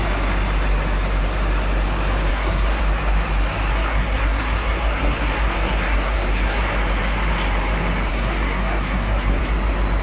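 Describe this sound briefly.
Road traffic with vehicle engines running close by and indistinct voices.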